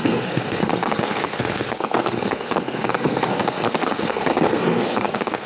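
Fireworks going off in quick succession: a dense run of sharp crackles and pops, with a high, wavering whistle underneath.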